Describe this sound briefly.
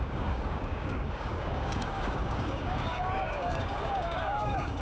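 Steady wind rumble on an action camera's microphone as a fat bike rolls over groomed snow.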